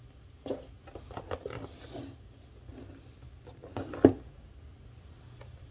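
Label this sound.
snack packaging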